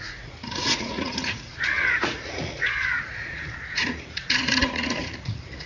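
Crows cawing, a few short harsh calls, faint, with scattered light taps and scuffs.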